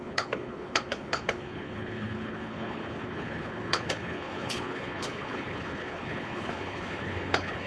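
AC Infinity 6-inch clip-on oscillating fan being turned up with a quick series of button clicks, then running at high speed with a steady airflow and motor hum that steps up about one and a half seconds in; a few more clicks come later.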